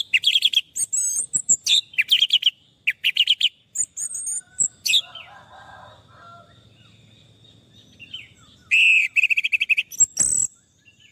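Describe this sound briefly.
Orange-headed thrush (anis merah) singing.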